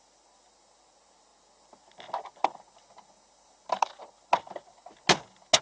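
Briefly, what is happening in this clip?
A series of hard bangs on a car, heard from inside it: about a dozen irregular blows, some in quick pairs.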